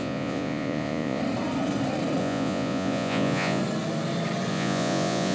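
A full start line of small 50cc two-stroke youth motocross bikes running and revving together at the start gate. The result is a steady, high-pitched massed buzz of engines waiting for the gate to drop.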